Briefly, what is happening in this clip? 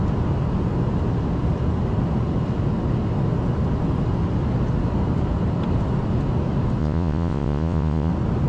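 Steady cabin noise inside an Embraer ERJ-145 regional jet: an even, mostly low rumble from its rear-mounted Rolls-Royce AE 3007 turbofans, with a faint steady whine over it.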